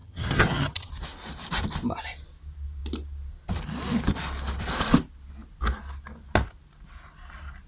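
Packing tape on a cardboard box being cut with a knife and ripped off in several tearing strips, the longest around the middle. Two sharp knocks of cardboard being handled follow near the end.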